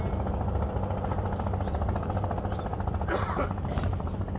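An engine running steadily with a low, even hum. A brief distant voice is heard about three seconds in.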